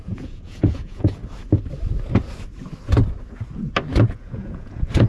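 Irregular sharp knocks and slaps on a fibreglass boat's hull, about two a second, some louder than others.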